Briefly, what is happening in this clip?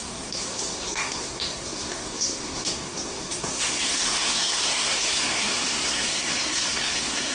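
Small squid-and-vegetable pancakes (ojingeo-jeon) sizzling in oil in a ceramic-coated frying pan.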